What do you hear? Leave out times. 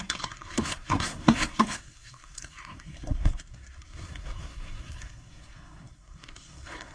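Cooked spaghetti being scooped with a metal ladle out of a plastic colander into a metal pot: wet squelching and slapping of the noodles, with clinks and scrapes of the ladle.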